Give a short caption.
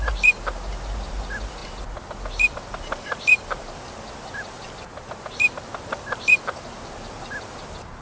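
Eurasian teal drakes giving their short, high whistled 'krick' calls again and again at irregular intervals.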